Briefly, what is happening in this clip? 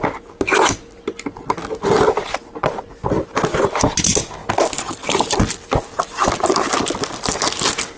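Plastic shrink-wrap being cut and pulled off a cardboard card box, crackling and crinkling in irregular bursts.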